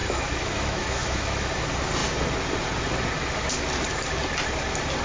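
Off-road pickup truck crawling slowly over a rocky dirt trail: a steady low engine rumble with the rattle of the body over stones, and a few sharp clicks about three and a half seconds in.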